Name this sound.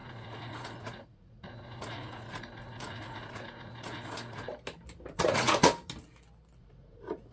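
sewing machine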